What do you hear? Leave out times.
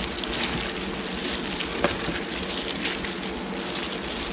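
Plastic-gloved hands shredding pulled pork in a disposable aluminium foil pan: wet tearing and crackling of the meat with crinkling of gloves and foil, over a steady low hum.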